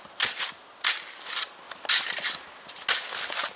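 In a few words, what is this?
footsteps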